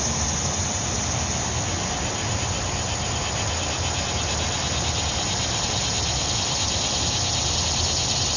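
Crickets chirping: a steady high trill with a faint, evenly repeating chirp a few times a second.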